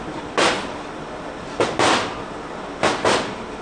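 Metal cylinder of a Columbia two-stroke golf cart engine knocking and clunking about five times as it is rocked and tugged by hand. The piston is seized tight in the cylinder, so the cylinder barely moves.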